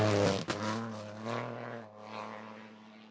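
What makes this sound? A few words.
rally car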